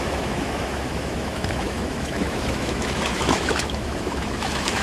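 Small sea waves washing and sloshing against shoreline rocks: a steady rush of water with a few faint ticks.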